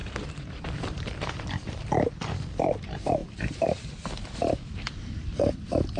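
Young pigs, a red Duroc and a Hereford, grunting: about nine short grunts starting about one and a half seconds in, several close together near the end. The pigs grunt this way when someone comes to the pen, expecting to be fed.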